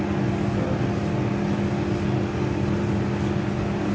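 Steady low machine hum in a room, even and unchanging, with two low tones held throughout.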